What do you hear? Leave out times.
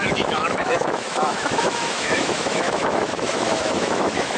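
Steady rush of wind buffeting the microphone and water washing past the hull of a boat under way.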